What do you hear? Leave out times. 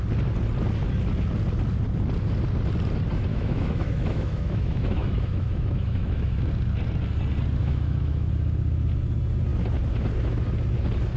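Motorcycle engine running steadily at highway cruising speed, a constant low drone, with wind rushing over the microphone.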